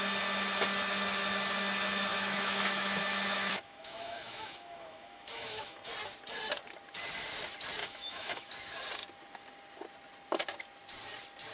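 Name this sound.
table saw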